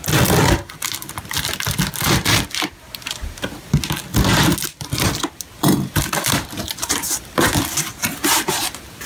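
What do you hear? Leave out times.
Scissors cutting and tearing through packing tape on a cardboard box.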